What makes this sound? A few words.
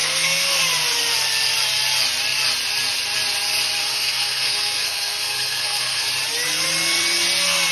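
angle grinder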